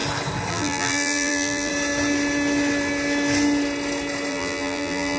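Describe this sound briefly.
Mini rotary tool spinning with a steady whine as it engraves on a homemade CNC engraver, with the machine's stepper motors whining alongside.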